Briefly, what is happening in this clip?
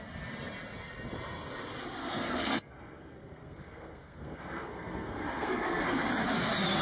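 A-10 Thunderbolt II's twin turbofan jet engines rushing past overhead, the noise building as the jet nears.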